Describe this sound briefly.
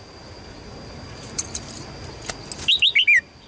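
Red-whiskered bulbul calls.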